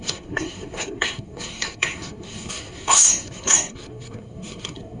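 Wooden spatula scraping and tapping against an aluminium kadai as vermicelli pulao is stirred. A louder metallic clatter comes about three seconds in and a smaller one just after, as the utensils are set down in a steel bowl.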